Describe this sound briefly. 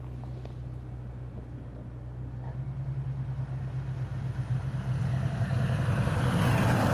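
A steady rushing noise with a low hum through a snowstorm. After an abrupt change, a vehicle on a snowy road draws near.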